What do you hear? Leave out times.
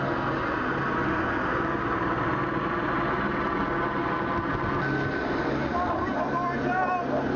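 A loud, steady engine drone with a constant low hum.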